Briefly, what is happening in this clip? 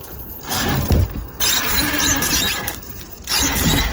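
Axial Wraith RC rock crawler picking its way over wooden blocks: quiet, irregular squeaks, scrapes and knocks of its tyres and drivetrain on the wood.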